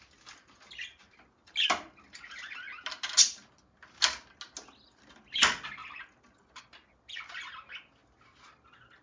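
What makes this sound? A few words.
budgerigar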